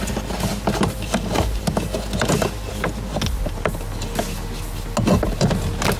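Scattered plastic clicks and knocks from a code reader's cable and connector being handled and pushed into a car's OBD-II port under the dashboard, over a low steady hum.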